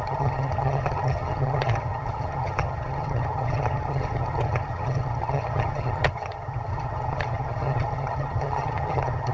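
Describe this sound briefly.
Steady loud rumble of wind and road vibration picked up by a handlebar-mounted GoPro as a bicycle rolls along a concrete path, with a few short knocks as the tyres cross the slab joints.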